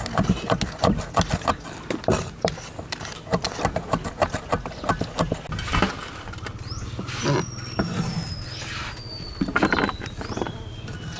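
Cleaver chopping red chillies on a wooden chopping block: quick sharp knocks about three or four a second that stop about five and a half seconds in. After that come a few scattered, fainter knocks as the chopped chilli is scooped up with the cleaver and tipped onto a metal tray.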